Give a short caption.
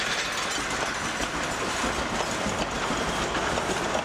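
A narrow-gauge steam locomotive passes hauling loaded coal wagons, its exhaust beating in a steady rhythm.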